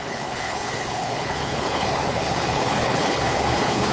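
Landing-gear test rig's spin-up drive: small wheels driven by powerful electric motors spinning the 55-inch tyres of an Airbus A380 main landing gear backwards to simulate touchdown ground speed. The sound is a steady mechanical whir with faint steady tones, growing slowly louder.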